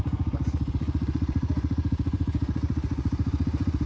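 Motorcycle engine, a Dinamo Renegada 250 chopper, running steadily with a low, rapid, even pulse of about sixteen beats a second.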